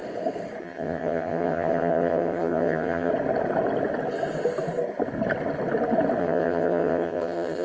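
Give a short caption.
Diver breathing underwater through a regulator.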